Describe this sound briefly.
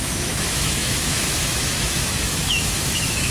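Water pouring down an artificial rock waterfall: a steady, even rushing noise.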